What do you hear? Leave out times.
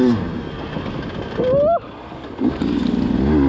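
Beta 250 two-stroke enduro motorcycle engine being ridden hard, its pitch rising and falling again and again with the throttle and gear changes.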